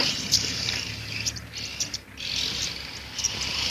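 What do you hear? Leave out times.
Insects chirring in a dense, high-pitched chorus of fast pulses, rising and falling in loudness.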